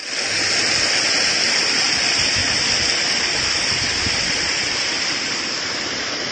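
Steady, even high-pitched chorus of insects calling, with an irregular low rumble of wind on the microphone.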